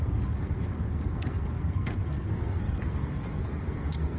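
A steady low rumble with a few light, sharp clicks and taps: a metal fork against a plastic clamshell food container.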